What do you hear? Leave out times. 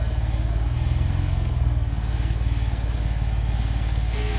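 Jeep Wrangler's engine running steadily at low revs as the four-wheel-drive crawls slowly over a muddy rut, a deep rumble.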